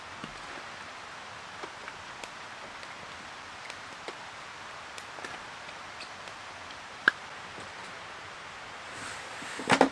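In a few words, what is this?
gas torch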